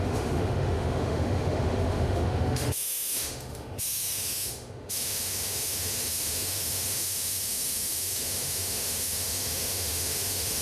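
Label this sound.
spray gun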